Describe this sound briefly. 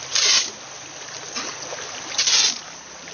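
Bamboo squirt gun repeatedly refilled from a stream and fired.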